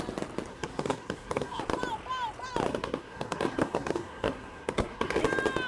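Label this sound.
firecracker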